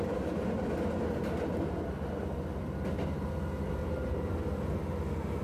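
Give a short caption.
Keisei 3400-series electric commuter train running: a steady hum with a whine that slowly falls in pitch as the train slows.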